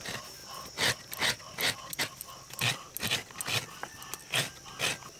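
Fresh coconut flesh being scraped out of a half-shell on a grater, about nine short rasping strokes at an uneven pace.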